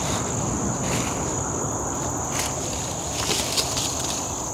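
A steady high insect trill, with a few soft rustles and footsteps as someone moves through the garden vines.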